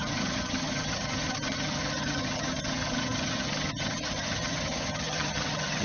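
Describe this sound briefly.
Pressure washer running steadily while a surface cleaner blasts water onto a concrete driveway: a constant engine hum under a loud spray hiss.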